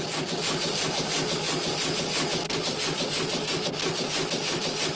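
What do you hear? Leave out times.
1910 Foden showman's steam traction engine chugging slowly downhill: a steady, fast, regular chuffing and clanking beat.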